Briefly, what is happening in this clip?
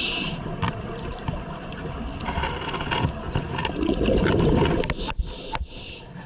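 Scuba diver breathing through a regulator underwater.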